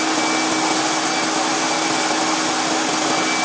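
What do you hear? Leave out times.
Electric stand mixer running steadily with its whisk attachment beating cake batter.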